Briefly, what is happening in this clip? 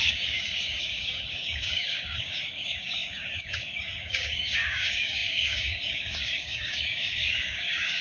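Steady outdoor chorus of high chirping from the trees, with an uneven low rumble of wind and handling on the microphone as the camera moves.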